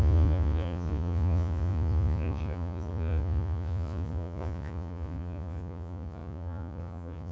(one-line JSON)
{"title": "Berlin: Vermessungspunkt Friedel- / Pflügerstraße - Klangvermessung Kreuzkölln ::: 27.08.2011 ::: 02:35", "date": "2011-08-27 02:35:00", "latitude": "52.49", "longitude": "13.43", "altitude": "40", "timezone": "Europe/Berlin"}